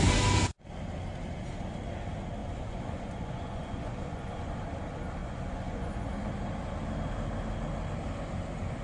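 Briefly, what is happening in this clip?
Steady low rumble of bus and motorcycle engines.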